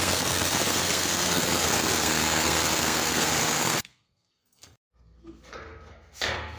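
Electric hammer drill boring into a masonry wall through a steel shelf bracket's fixing hole, running at a steady loud pitch, then stopping sharply about four seconds in.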